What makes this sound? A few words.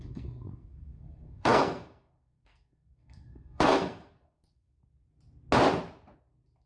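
pistol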